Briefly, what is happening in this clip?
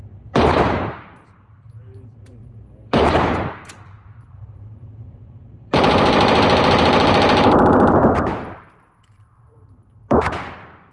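Firearm shooting at a range.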